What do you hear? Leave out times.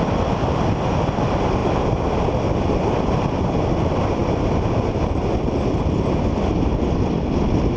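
Car driving at speed on a race track: a steady rush of wind and road noise, with the car's engine running beneath it.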